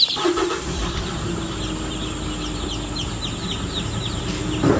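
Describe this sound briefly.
A brood of newly hatched chicks peeping constantly, a dense chorus of short high cheeps.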